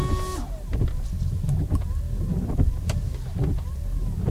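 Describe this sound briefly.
Tesla Model 3 windshield wipers running on new standard blades: a steady low wiper-motor hum with the blades sweeping across the glass, gliding on it rather than rubbing.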